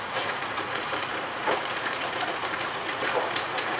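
A person drinking beer from a glass bottle: faint gulping with small, irregular liquid ticks and fizzing crackle as the beer runs out of the bottle.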